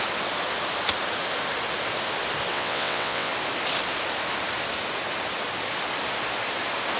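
Steady, even rushing background noise with a few faint clicks, and no voice.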